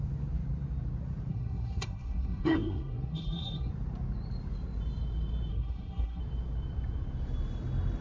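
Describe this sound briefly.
Steady engine and road rumble inside a moving car's cabin.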